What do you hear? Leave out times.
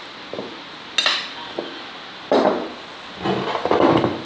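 A series of clinks and knocks of tableware (cutlery, plates and glass).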